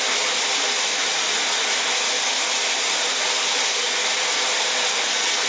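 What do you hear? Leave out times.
Steady hiss of a water jet from a hose spray nozzle striking an emulsion-coated screen-printing screen, washing the unexposed emulsion out to open the stencil.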